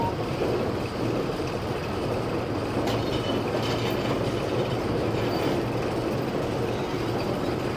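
Steam-engine-driven sawmill machinery running with a steady mechanical rumble and clatter, and a single sharp clank about three seconds in.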